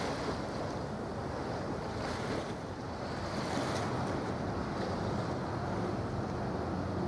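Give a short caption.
Wind buffeting the microphone over washing waves, in irregular gusts. At times a faint low, steady hum runs underneath, like a ship's engine.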